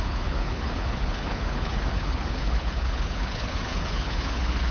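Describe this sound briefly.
Road traffic: a steady rumble of passing cars, buses and trucks.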